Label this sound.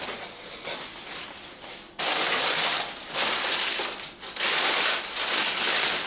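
packing paper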